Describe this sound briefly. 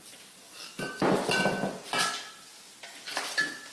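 Short hisses of an aerosol spray-paint can sprayed in quick taps.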